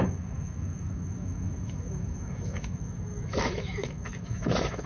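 A steady high-pitched insect trill runs in the background. About three and a half seconds in come a few knocks and then a heavier thump as a unicycle runs into a low wooden plank ramp and its young rider falls. Just before the end, a child lets out a loud cry that falls in pitch.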